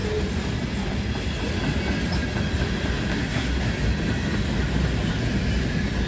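Canadian Pacific mixed freight train of tank cars and covered hoppers rolling past: a steady rumble of steel wheels on the rails.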